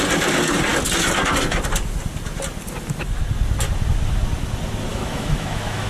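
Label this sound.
plastic sheeting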